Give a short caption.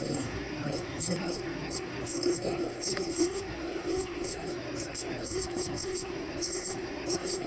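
Northern cardinal nestlings begging while a parent feeds them.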